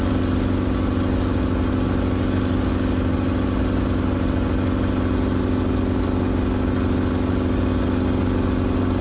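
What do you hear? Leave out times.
Enstrom helicopter in flight, its engine and rotor making a steady, even drone with a low hum.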